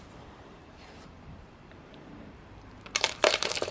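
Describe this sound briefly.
Loose soil being added to a clear plastic cup, with crackling and crunching from the substrate and the handled plastic.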